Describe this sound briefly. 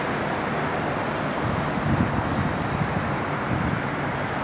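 Steady road traffic noise: a continuous rush of cars passing on a city street.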